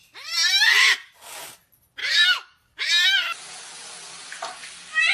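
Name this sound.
cat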